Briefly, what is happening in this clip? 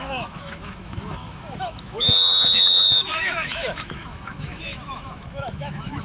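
Players shouting to each other during a small-sided football match, with a few sharp knocks of the ball being kicked.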